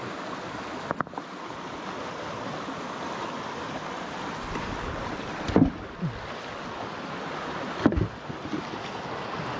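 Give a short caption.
Creek water rushing over rocks in a steady roar that grows gradually louder as the camera nears a small cascade.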